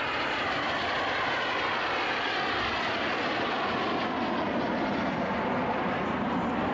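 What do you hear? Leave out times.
BAE Hawk T1 jet trainer's Adour turbofan engine, a steady loud rush of jet noise with a slowly sliding tone as the aircraft flies past.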